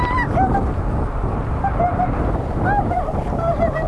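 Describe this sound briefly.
Torrential artificial rain from a large rainfall simulator pouring down steadily. Over it, a child's voice calls out.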